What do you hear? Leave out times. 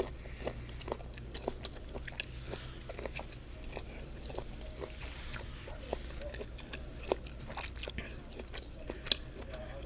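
Close-up chewing and biting of seafood-boil food, with many small wet clicks and smacks of the mouth.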